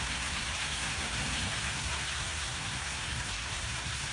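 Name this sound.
water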